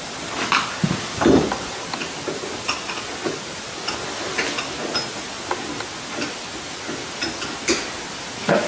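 Scattered light clicks and ticks of small metal parts handled by hand as a nut and washer are started on the bolt at the bottom of a motorcycle fork held in a vise, with one louder knock about a second in.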